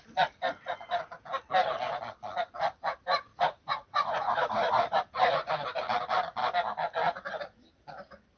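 A flock of domestic geese honking as they walk together, many short calls in quick, overlapping succession, with a brief lull about seven seconds in.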